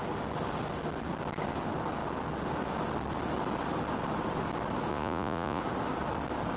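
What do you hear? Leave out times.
Steady road noise inside a car's cabin at highway speed: an even rush of tyres and wind with a low engine hum underneath.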